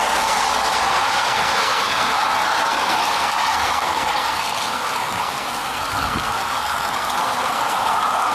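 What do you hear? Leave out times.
Small shallow creek flowing: a steady rushing babble of water.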